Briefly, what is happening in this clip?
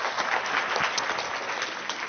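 Audience applauding.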